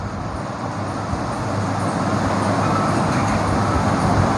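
Steady rumbling background noise, slowly growing louder.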